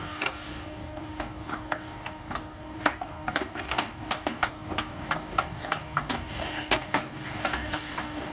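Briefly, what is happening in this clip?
Workshop noise.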